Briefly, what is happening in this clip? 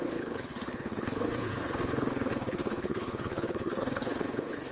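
Husqvarna 701 Enduro's single-cylinder engine pulling the bike up a rough dirt trail, its revs rising and falling again and again as the throttle is worked.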